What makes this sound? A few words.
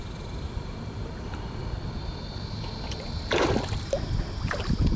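water splash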